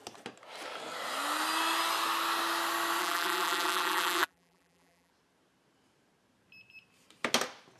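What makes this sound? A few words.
heat gun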